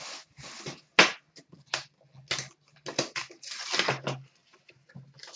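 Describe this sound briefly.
Hands opening a sealed hockey trading-card box: wrapping crinkling and tearing, with sharp clicks and knocks as the lid and the inner case are handled and set down on a glass counter. The sounds come irregularly, with a few short pauses.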